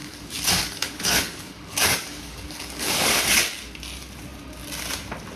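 Clear plastic film wrapped around a cardboard carton crinkling and rustling as hands grip and pull at it: three short rustles, then a longer one about three seconds in, and a fainter one near the end.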